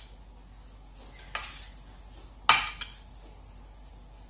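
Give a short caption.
Metal spoon clinking and scraping against a glass baking dish while tossing a chopped vegetable salad: about five light clinks at uneven spacing.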